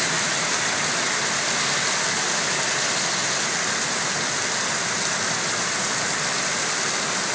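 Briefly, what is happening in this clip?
Heavy rain pouring steadily onto pavement during a thunderstorm.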